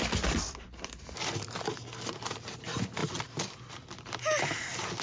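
Plastic bag and paper wrapping crinkling and rustling in a quick, irregular run of crackles as a silk pillowcase is pulled out of its packaging.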